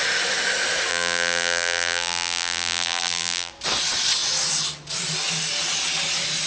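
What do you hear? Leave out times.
Steady, loud hissing of a spray jet cleaning engine parts.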